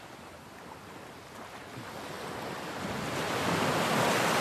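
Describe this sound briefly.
Ocean surf breaking on a beach: waves rush in and wash back.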